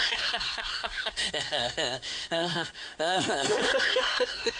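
A man laughing hard, in quick high-pitched peals, with a short pause about two and a half seconds in.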